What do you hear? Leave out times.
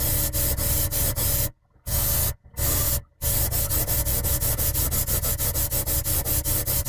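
Airbrush spraying paint onto a plastic test spoon.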